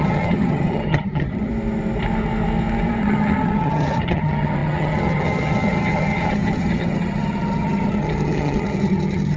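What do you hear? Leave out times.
BMW M3 rally car's engine at full effort, heard from inside the cockpit, its pitch rising and falling as the car accelerates, brakes and changes gear through the bends, with a few brief drops in sound at the shifts.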